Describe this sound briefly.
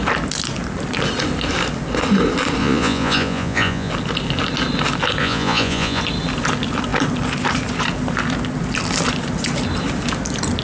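Close-miked eating sounds: a mouthful of roti with palak paneer being chewed, with many small wet mouth clicks and a few sharper bites.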